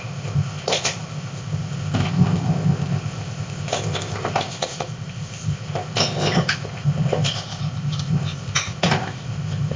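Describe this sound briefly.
Banana turon sizzling as they deep-fry in oil in a stainless steel saucepan, with a metal fork clinking and scraping against the pan many times as the rolls are turned. A low steady hum runs underneath.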